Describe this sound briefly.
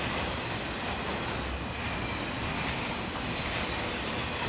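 Norfolk Southern intermodal freight train's flatcars, loaded with highway trailers, rolling steadily past: a continuous rumble of steel wheels on rail with a few faint clicks from the wheels.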